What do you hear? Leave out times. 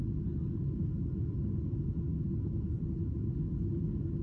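Boeing 777-200ER cabin noise: a steady, loud rumble of engine and airflow noise heard from inside the passenger cabin, with a faint constant hum.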